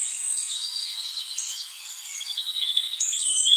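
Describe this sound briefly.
Birdsong: several birds chirping and trilling.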